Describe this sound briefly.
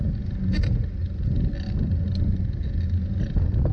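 Riding noise from a recumbent trike.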